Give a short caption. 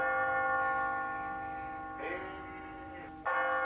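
A single large bell tolling slowly.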